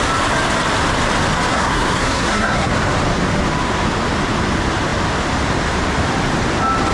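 Steady rush of a fast, turbulent river, an even noise of flowing water.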